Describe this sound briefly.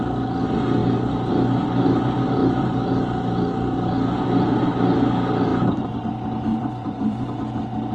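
Rikon 8-inch wet sharpener's motor running with a steady hum while a chisel's edge is polished against its spinning leather strop wheel.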